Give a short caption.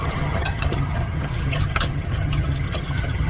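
Someone eating instant noodles from a bowl with chopsticks and a wooden spoon.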